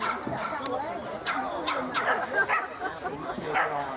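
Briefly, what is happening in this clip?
Dogs barking at intervals among the voices of people chatting.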